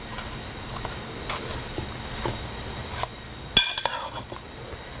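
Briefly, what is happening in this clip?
A metal spoon tossing oil-coated potato wedges in a glass mixing bowl: scattered clinks of the spoon against the glass and soft knocks of the wedges.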